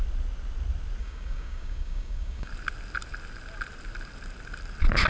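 Bacon sizzling in a small frying pan on a JetBoil camp stove, a faint steady fizz with small crackles from about halfway in. Near the end a loud rumbling burst drowns it.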